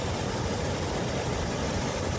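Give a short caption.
Ocean surf breaking and washing in white water, with wind on the microphone.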